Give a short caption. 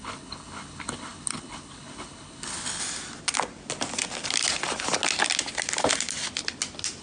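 Paper lid of an instant yakisoba cup being handled and torn: scattered rustles, crinkles and sharp clicks with quiet gaps between.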